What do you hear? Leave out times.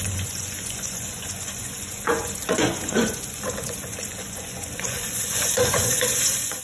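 Sliced onions sizzling as they fry in hot coconut oil in a metal pan.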